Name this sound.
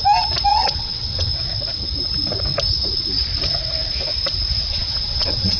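monkey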